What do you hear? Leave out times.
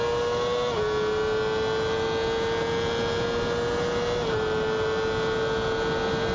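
Honda CBR600RR's inline-four engine under hard acceleration, heard from on the bike.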